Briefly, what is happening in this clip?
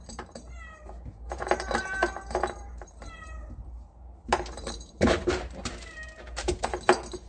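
A kitten meowing over and over in short, high calls that come in several bouts, mixed with sharp clicks and scratchy clattering as a plastic toy ball and litter pellets are pawed around.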